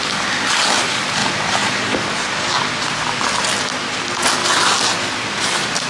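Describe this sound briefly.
Newspaper wrapping being unrolled and pulled off a plant by hand: irregular crinkling and rustling of paper.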